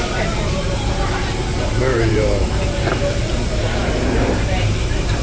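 Restaurant dining-room background: a steady low hum with faint, indistinct voices of other diners and a few brief words nearby.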